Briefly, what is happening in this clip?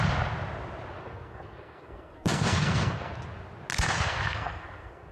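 Fireworks display: aerial shells bursting in quick volleys with crackling between the bangs.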